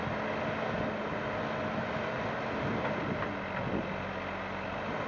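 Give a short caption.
ACE backhoe loader's diesel engine running steadily under hydraulic load as the backhoe arm digs and dumps soil, the engine working harder in several swells.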